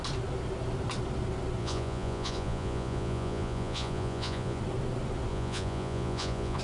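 Sharp, short clicks at uneven intervals, about one a second, over a steady low hum.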